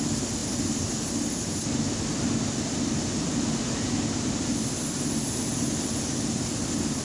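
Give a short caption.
Steady machinery noise: an unbroken whir with a strong low hum.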